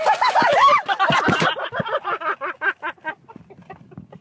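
A person shrieks for about a second, then laughs in a quick run of short bursts that fade out.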